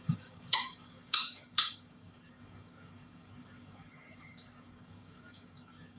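Three sharp knocks close together about half a second in, a knife striking a stainless steel bowl. Behind them a cricket chirps steadily in short, evenly repeated high pulses.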